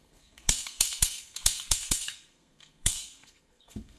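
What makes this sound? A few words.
toy gun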